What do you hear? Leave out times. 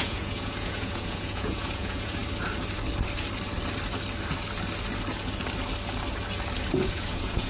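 Tap water running steadily into a plastic tub, with occasional short splashes and knocks as water is poured from a mug over a wet dog.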